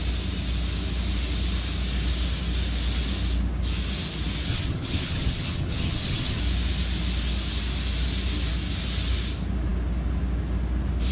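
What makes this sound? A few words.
spray gun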